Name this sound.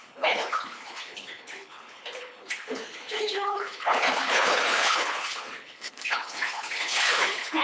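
water tap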